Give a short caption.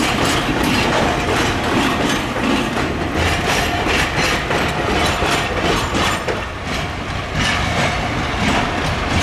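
VL10-series electric locomotives coupled together rolling past, a dense rumble with the wheels clattering over rail joints and points.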